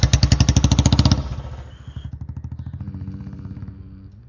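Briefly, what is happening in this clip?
Royal Enfield single-cylinder motorcycle running and pulling away, its engine beating in a quick, even thump.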